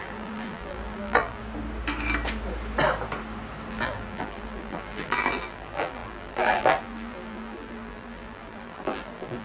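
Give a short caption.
Metal parts and tools clinking and clanking as they are handled and set down, a series of irregular sharp knocks, some with a short metallic ring.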